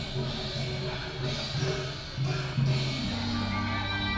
Walking in the area of the temple, Taiwanese traditional opera, Traffic sound, sound of birds